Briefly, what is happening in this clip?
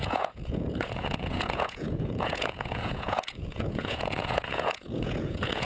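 Ice skate blade scraping and gliding over snow-dusted outdoor ice, heard right at the skate.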